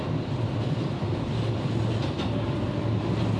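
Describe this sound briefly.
Interior of a Wakasa Railway 'Showa' diesel railcar running on the line: a steady low engine and running drone, with the wheels clicking now and then over rail joints.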